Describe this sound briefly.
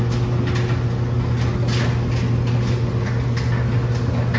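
Steady hiss and hum of water spraying under mains pressure from a pinhole leak in a corroded copper water line inside an opened wall, with faint irregular ticks of droplets.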